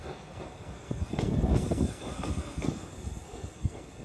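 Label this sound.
electric train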